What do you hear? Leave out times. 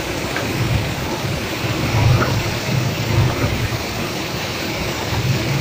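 Muddy floodwater pouring over a stone culvert wall in a steady rushing noise.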